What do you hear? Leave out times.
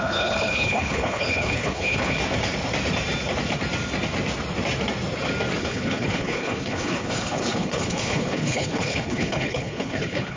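Southern 401, a 2-8-0 steam locomotive, approaching and passing with its bell ringing in steady, even strokes.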